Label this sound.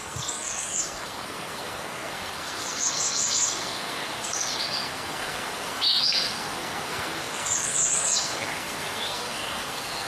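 bird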